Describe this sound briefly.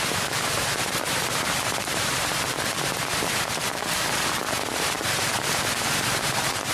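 Steady rain falling on tree foliage, an even hiss dotted with many close raindrop ticks.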